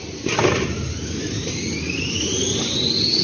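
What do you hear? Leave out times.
Point-to-point embossing kitchen towel rewinding machine starting up.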